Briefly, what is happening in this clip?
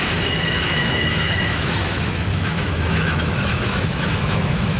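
Double-stack intermodal train of loaded container well cars rolling past close by: a steady rumble of wheels on rail.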